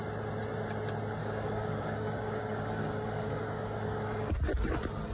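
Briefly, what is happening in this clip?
A steady machine hum.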